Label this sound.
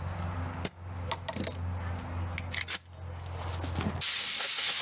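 air blow gun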